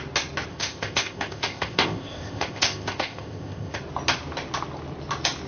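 Rigid clear-plastic blister packaging of a toothbrush crackling and clicking in quick irregular snaps as hands twist and pull at it, trying to get it open.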